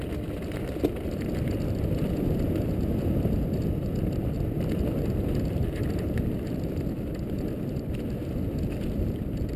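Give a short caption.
Mountain bike rolling fast down a gravel trail, heard through a GoPro HD Hero 2 camera: a steady low rumble of tyres and rushing air, with scattered small clicks and rattles as the bike runs over stones.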